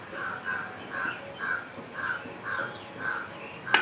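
A bird calling over and over in the background, short calls about twice a second, with one sharp click near the end.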